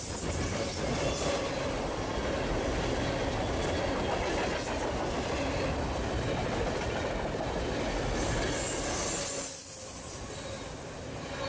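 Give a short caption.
Double-stack intermodal well cars of a freight train rolling past close by: a steady, loud rumble and rattle of wheels on rail with a clickety-clack over the joints.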